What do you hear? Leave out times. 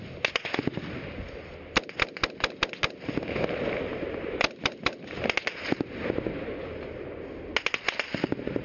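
Gunfire in a firefight: rifles shooting in short rapid bursts, several sharp cracks at a time.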